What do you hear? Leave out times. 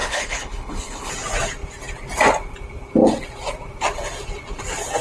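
Close-up eating sounds: a person chewing and handling fast-food and its packaging, in irregular bursts of crunching, rustling and clicks.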